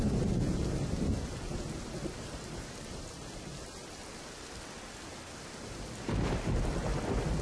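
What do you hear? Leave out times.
Steady rain with thunder.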